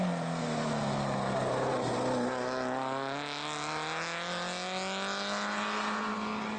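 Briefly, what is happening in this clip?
Race car engine revving hard and dropping off again and again as it accelerates and brakes between slalom cones.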